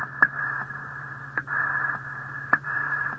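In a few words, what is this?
static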